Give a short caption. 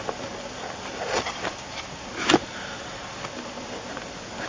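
Cardboard trading cards handled one by one: irregular light clicks, flicks and rustles as each card is slid off a stack.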